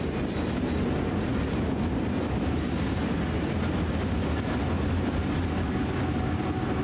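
Freight train passing close by: a steady rumble and rattle of its wagons running on the rails.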